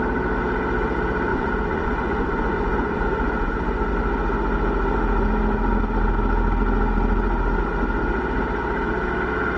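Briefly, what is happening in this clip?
Yamaha Royal Star motorcycle's V4 engine running at a steady cruise.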